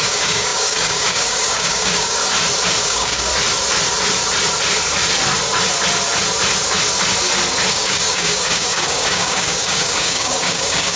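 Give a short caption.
Bulleid Battle of Britain class steam locomotive 34052 Lord Dowding, a Southern Railway light Pacific, with steam hissing from around its cylinders. The hiss is loud and steady.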